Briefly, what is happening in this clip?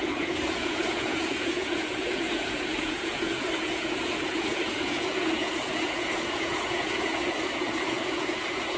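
Mountain stream flowing.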